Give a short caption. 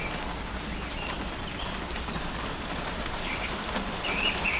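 Steady rain pattering on a car's roof and windshield, heard from inside the car.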